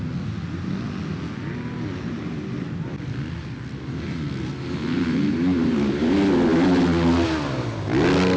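Motocross dirt bike engines revving up and down as the bikes race over the track. The sound grows louder about halfway through, and near the end one engine's pitch climbs sharply as a rider opens the throttle.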